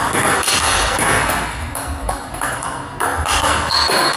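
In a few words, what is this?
table tennis ball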